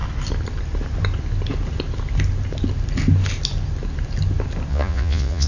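A man chewing a mouthful of chicken pot pie, with wet mouth clicks and a metal spoon scraping and clicking in the dish.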